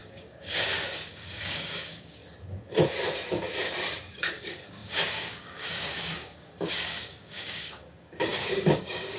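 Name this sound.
garlic skins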